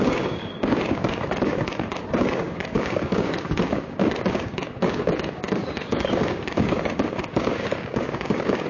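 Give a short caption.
Multi-shot firework cake (Caffero 5116 Fan-Brocade crown) firing its tubes in quick succession, launch thumps and brocade crown bursts overlapping into a dense, continuous crackle of shots. It begins abruptly.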